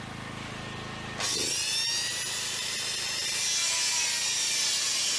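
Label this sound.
circular saw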